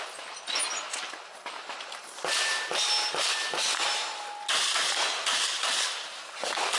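Gunshots from an S&W 610 revolver, fired in quick strings with short breaks between them. A few brief ringing tones sound in the middle.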